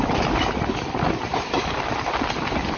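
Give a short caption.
Passenger train running on the line, heard from on board: a steady rumble and rattle of wheels on rails.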